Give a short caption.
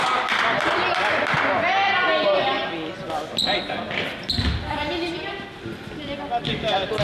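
A basketball bouncing on a wooden sports-hall court amid players' and spectators' shouts and calls.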